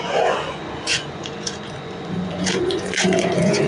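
Clear plastic packet of a new motorcycle cam chain crinkling and rustling in the hand, with a few sharp clicks, the loudest near the end.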